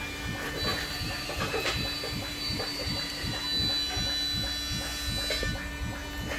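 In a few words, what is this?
hum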